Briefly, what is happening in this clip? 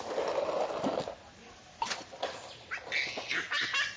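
Domestic fowl and birds calling on and off, with a few sharp clicks and a steady high-pitched hiss throughout.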